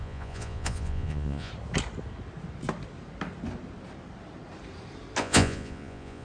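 A few knocks and clicks, then a heavy door thump about five and a half seconds in as a glass-paned terrace door is opened and shut.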